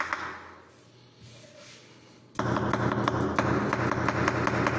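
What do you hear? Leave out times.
Victorinox Chinese vegetable cleaver rapidly chopping cucumber on a wooden cutting board.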